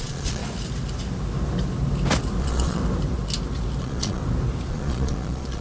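Handling noise from a handheld camera: scattered light clicks and one sharp click a little over two seconds in, over a steady low rumble.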